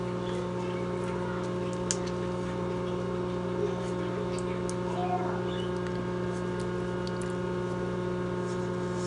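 Steady low electrical hum, with a few faint clicks scattered through it.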